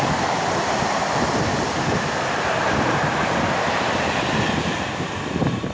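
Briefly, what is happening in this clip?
A Class 66 diesel locomotive hauling a container freight train at speed.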